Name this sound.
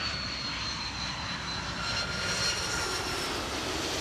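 jet airliner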